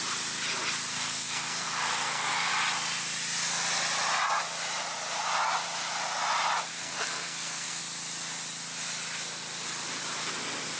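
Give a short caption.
Pressure washer spraying a jet of water onto the rusty steel body of a 1965 VW Beetle: a continuous hiss that swells and spatters as the jet moves across the panels, with a steady hum underneath.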